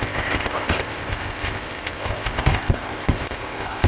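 Typing on a computer keyboard: faint, irregular keystroke clicks, a few of them sharper, about a second in, around three seconds and near the end.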